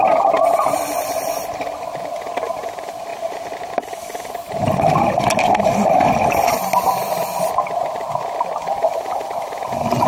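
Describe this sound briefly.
Scuba diver breathing through a regulator underwater.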